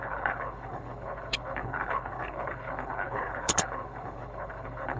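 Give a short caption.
Steady background hiss broken by a few sharp clicks.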